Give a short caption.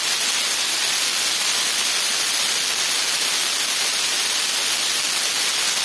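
Steady, even hiss like static, unchanging throughout, with no clicks or knocks from the jack standing out above it.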